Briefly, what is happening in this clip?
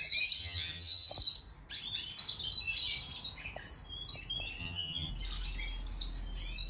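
Domestic canaries singing.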